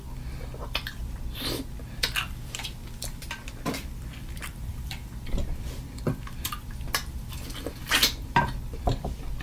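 Close-up eating sounds: chewing and wet mouth and lip smacks from seafood-boil shrimp eaten by hand, with scattered clicks of fingers and food against a glass baking dish, over a low steady hum.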